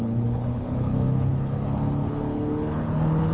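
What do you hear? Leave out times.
Toyota Tacoma's 2.7-litre naturally aspirated inline-four under hard acceleration, heard from inside the cab.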